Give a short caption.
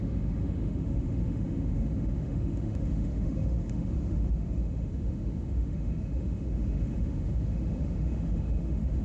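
Airbus A320 jet engines spooling up for takeoff, heard from inside the cabin.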